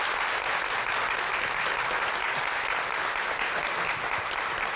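Studio audience applauding, many hands clapping in a dense, steady patter.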